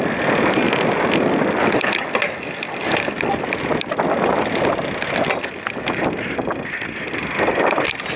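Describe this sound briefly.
Cyclocross bike being ridden hard over rough ground: steady wind rush over the microphone with frequent sharp rattles and knocks from the bike.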